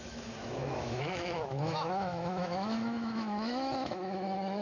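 Rally car engine approaching at speed, getting louder about a second in, its revs rising and falling repeatedly as the throttle is worked.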